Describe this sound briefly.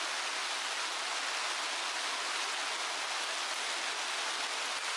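Steady rain falling, a dense even hiss.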